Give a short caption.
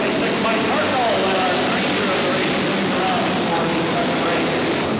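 Several small single-cylinder racing engines of quarter midgets and karts running at high revs, their pitches rising and falling and overlapping as the cars race around the track.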